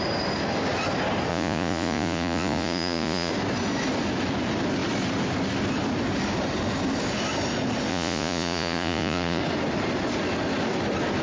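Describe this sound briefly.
BNSF double-stack intermodal train rolling past: a steady, loud noise of steel wheels on rail from the well cars.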